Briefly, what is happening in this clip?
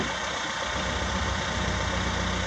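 Diesel engine of a 2008 Terex TX970B backhoe loader running steadily while its hydraulics work the boom, stabilizers and loader, with a few short sharp knocks from the moving parts.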